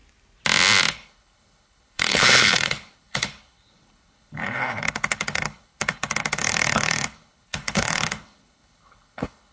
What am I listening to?
Sound effects > Objects / House appliances
Variations on a squeaky window, for the needs of a movie.